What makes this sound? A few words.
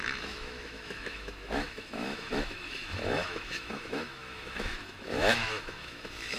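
dirt bike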